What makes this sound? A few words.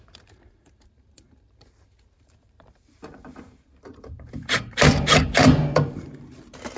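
power tool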